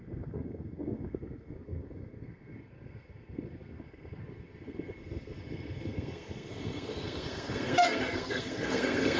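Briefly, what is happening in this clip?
Double-deck electric passenger train passing over a level crossing.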